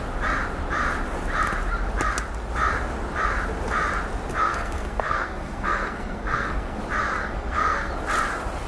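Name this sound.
bird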